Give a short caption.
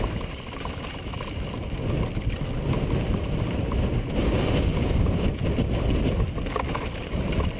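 Wind buffeting the microphone of a handlebar-mounted action camera as a mountain bike rolls fast down a rough, sandy trail.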